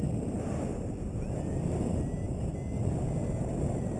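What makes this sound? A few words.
wind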